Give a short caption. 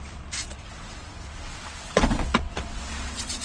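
A paper towel rubbed across a wooden tabletop, over a steady low rumble.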